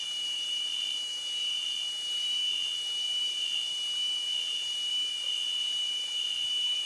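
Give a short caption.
A cicada chorus: a loud, steady, high-pitched electric-sounding drone with a slight pulse.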